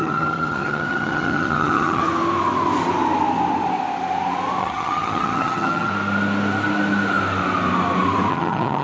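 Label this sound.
fire engine siren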